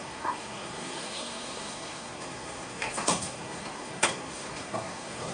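A few scattered light knocks and clicks, as of objects being handled and set down, over a steady background hum.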